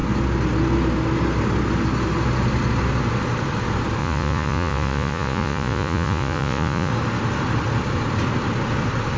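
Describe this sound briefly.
International 4300 truck's diesel engine running steadily while the knuckleboom grapple loader's hydraulics are worked.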